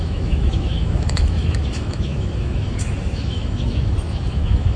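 A cat crunching dry kibble: a few sharp crunches, the clearest about one and a half seconds in and again at three seconds, over a steady low rumble.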